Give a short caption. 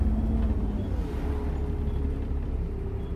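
Optare Solo SR bus heard from inside the saloon: the engine and drivetrain run with a low rumble.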